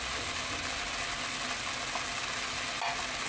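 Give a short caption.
Sauce simmering and sizzling in a nonstick frying pan on a gas burner.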